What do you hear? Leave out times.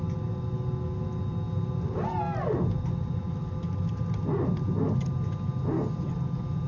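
Airbus A320 cabin drone on the ground: a steady low hum with a faint steady whine from the engines at idle.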